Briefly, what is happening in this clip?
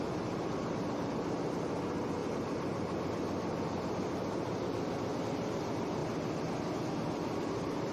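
Ship's engine room: loud, steady machinery noise from running engines and auxiliaries, with a few faint steady hums under it.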